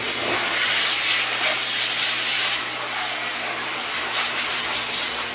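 High-velocity dog dryer blowing air through its hose nozzle onto a French Bulldog's wet coat: a steady rushing hiss that swells and eases as the nozzle moves over the dog.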